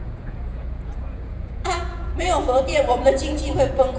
Ketagalan Boulevard, Taipei - speech
against nuclear power, Lawmakers are speech, Sony PCM D50 + Soundman OKM II